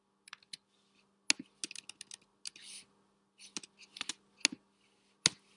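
Computer keyboard keystrokes and clicks in short, irregular runs, with one louder click near the end. A faint steady hum lies underneath.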